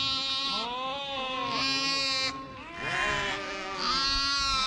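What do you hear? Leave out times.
A flock of ewes and lambs bleating over one another, deep and high calls overlapping almost without pause.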